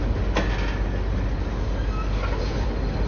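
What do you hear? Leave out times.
Tank cars of a freight train rolling slowly past, a steady low rumble with scattered sharp clicks of the wheels over rail joints.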